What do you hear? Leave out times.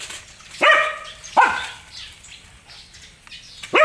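Dog barking.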